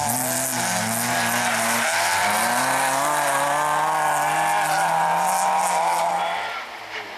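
Rally car's engine held at high revs, its pitch wavering up and down as the car slides through a muddy corner, then falling away sharply about seven seconds in as it drives off.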